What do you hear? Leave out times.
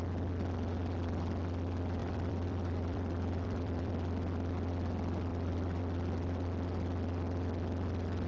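Robinson R22 Beta II helicopter's four-cylinder Lycoming piston engine and rotors running in flight, heard from inside the cabin. It is a steady, loud low drone with a buzz that does not change.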